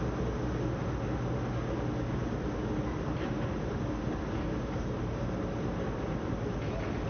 Tech Note : Ambeo Smart Headset binaural → iPhone, listen with headphones.